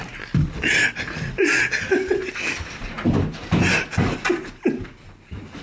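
A young child's short, excited squeals, gasps and panting in quick succession, with scattered thumps in between.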